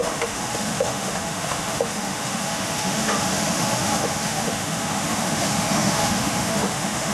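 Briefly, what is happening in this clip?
Ground beef and Italian sausage sizzling in hot olive oil in a nonstick pot, the sizzle growing louder as the meat browns. A wooden spoon scrapes and taps against the pan as the meat is stirred and broken up.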